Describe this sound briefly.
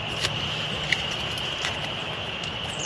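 Light clicks and taps of a Spam can and a folding knife being handled.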